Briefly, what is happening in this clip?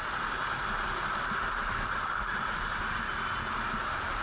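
Steady road and engine noise of a vehicle being driven over a rough off-road stretch, a constant rushing hiss over a low rumble.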